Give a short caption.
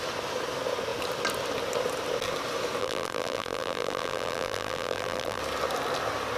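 Metal ladle clinking against a large aluminium pot as kolak is stirred and ladled out.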